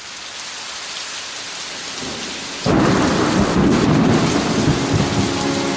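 Steady rain hiss fading in, then a clap of thunder about two and a half seconds in that rumbles on for a second or two before settling back into the rain.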